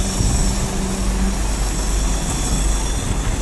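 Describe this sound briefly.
Junjin truck-mounted concrete boom pump running with a steady engine drone.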